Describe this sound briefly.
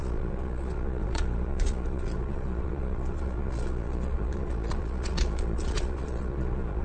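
Scattered sharp clicks and snips of scissors and sticky tape being handled during crafting, over a steady low hum.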